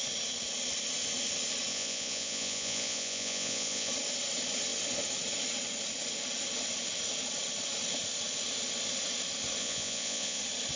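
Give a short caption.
Turbine engine of a radio-controlled F-16 model jet running at idle with a steady high whine over a rushing exhaust.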